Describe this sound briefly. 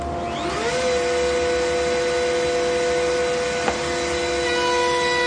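A few light knocks and clicks as the wooden router-table box is handled into its shelf.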